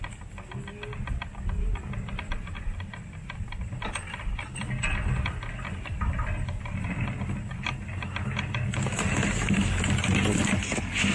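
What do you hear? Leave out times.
Dense small crunching clicks over a steady low rumble.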